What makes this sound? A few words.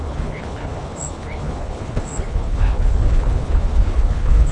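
forest ambience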